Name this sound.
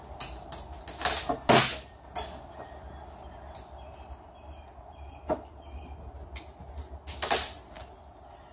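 fibreglass mould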